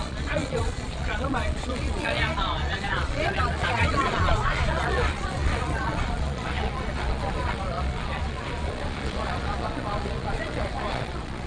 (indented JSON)
{
  "title": "Xinyuan St., East Dist., Hsinchu City - Outdoor traditional market",
  "date": "2017-08-26 09:21:00",
  "description": "in the traditional market, vendors peddling, Outdoor traditional market, Binaural recordings, Sony PCM D100+ Soundman OKM II",
  "latitude": "24.80",
  "longitude": "120.99",
  "altitude": "43",
  "timezone": "Asia/Taipei"
}